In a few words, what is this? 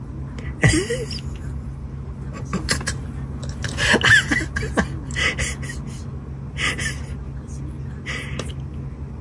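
breathing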